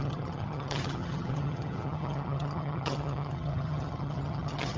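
BMX bike rolling on asphalt over a steady low rumble, with three sharp clacks about two seconds apart.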